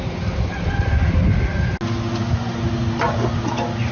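Low rumble of wind on the microphone, then, after a cut about two seconds in, a steady low hum with a couple of sharp clicks as the plastic filler cap on top of the restored diesel engine is handled.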